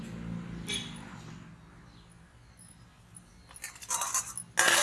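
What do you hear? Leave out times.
Dry vermicelli being crumbled by hand and sprinkled into plastic cups.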